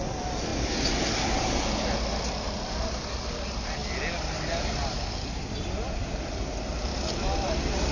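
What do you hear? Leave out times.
Road traffic with bus engines running close by.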